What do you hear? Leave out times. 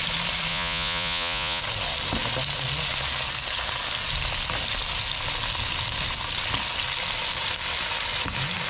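Mud crab frying in margarine and garlic in a hot pan: a steady, loud sizzle.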